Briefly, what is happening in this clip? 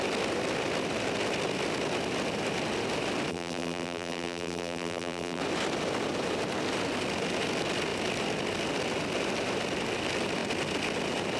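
Steady running noise of a vehicle cruising along a road, engine and road rush holding even with no change in speed.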